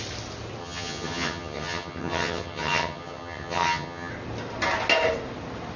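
Water splashing onto a skinned beef carcass on a concrete floor. This is followed by a run of sharp metal clinks and scrapes, some with a short ring, the loudest about three and a half and four and a half seconds in.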